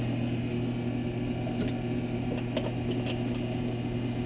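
Tools clicking and clinking faintly as a hand picks through a metal drawer of turning tools and drill bits, over a steady electric hum.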